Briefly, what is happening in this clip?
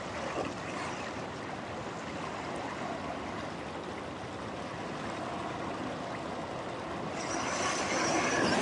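Shallow rocky creek water running over stones, a steady rushing ripple.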